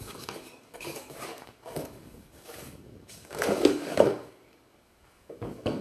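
Cardboard box flaps rustling and scraping as the box is opened and a metal apple peeler is lifted out, loudest about four seconds in; a short knock near the end as the peeler is set down on the wooden table.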